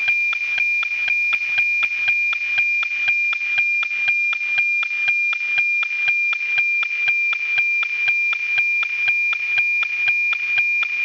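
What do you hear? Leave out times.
NOAA 19 weather satellite's APT image signal, picked up by a software-defined radio and FM-demodulated to audio.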